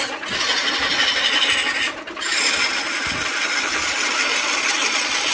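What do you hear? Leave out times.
Belt-driven wood lathe running with a coconut palm log block spinning as a hand-held turning tool cuts into it: a steady rasping hiss of the cut over the machine's hum.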